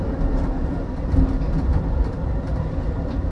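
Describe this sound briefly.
Tram running along its track, heard from the driver's cab: a steady rumble of wheels on rail and running gear, with a few sharp clicks from the track.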